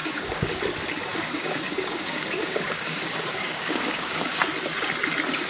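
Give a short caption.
Steady trickling of running water.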